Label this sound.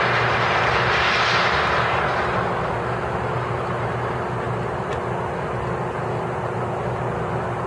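material handler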